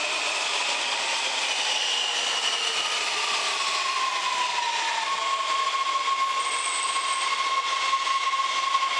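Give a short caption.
Washington Metro subway train pulling into an underground station.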